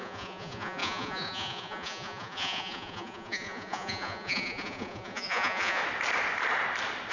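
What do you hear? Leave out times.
Table tennis ball being struck back and forth: repeated sharp clicks of the ball hitting the paddles and bouncing on the table, in rallies with short pauses between.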